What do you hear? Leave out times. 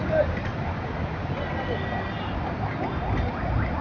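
City street traffic heard from a moving vehicle: engine and road noise run steadily.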